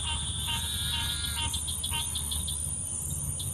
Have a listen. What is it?
Sound effects > Animals
Frogs - Various; Medium Pond Ambience at Dusk
In this recording from an LG Stylus 2022, three types of frogs can be heard calling, including the American green tree and northern cricket frogs, as well as the eastern narrow-mouth toad.
croak, frogs, amphibian, wetland, croaking, bog